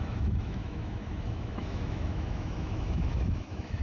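Low rumble of vehicles idling close by, with wind buffeting the microphone in two stronger surges, about half a second in and again about three seconds in.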